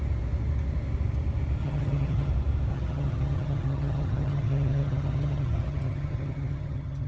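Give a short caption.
Fire engine running and driving, heard from inside the cab.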